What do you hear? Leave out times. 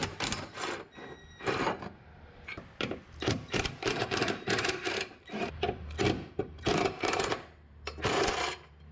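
Tools and metal parts clicking and clattering under a car as the rear end is unbolted and lowered out on a trolley jack.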